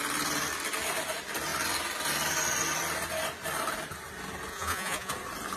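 Electric hand mixer running steadily, its twin beaters whirring through a thick mix of egg yolks and sweetened condensed milk in a glass bowl.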